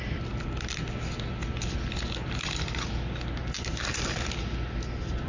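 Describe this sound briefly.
Soft plastic packaging bag being handled and pulled open, crinkling and rustling, with a few sharp crackles. A steady low hum lies underneath.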